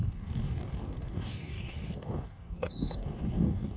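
Wind rumbling on the microphone on an open boat, with a single click and a short high beep about three seconds in.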